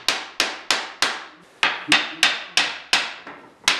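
A small metal-headed hammer tapping on the wood, a sharp ringing tap about three times a second with a short pause about one and a half seconds in.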